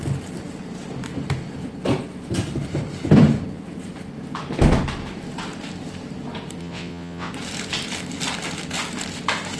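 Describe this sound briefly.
Refrigerator door and kitchen items being handled: scattered knocks and clicks.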